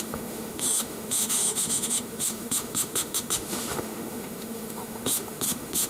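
Pastel pencil stroking quickly over paper in short flicks for fine fur hairs: a rapid run of faint, scratchy hisses. They pause for about a second and a half past the middle, then a few more strokes follow.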